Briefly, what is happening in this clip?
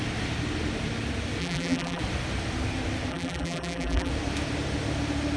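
Steady low rumble of a city bus's engine and running gear heard from inside the passenger cabin, with a faint steady hum over it.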